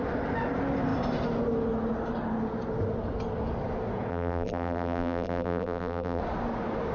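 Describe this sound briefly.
Heavy highway traffic passing close by.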